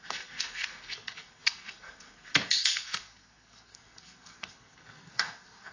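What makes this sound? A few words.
drawer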